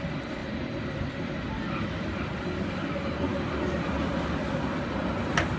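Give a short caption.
Powell–Hyde San Francisco cable car climbing the hill and passing close by.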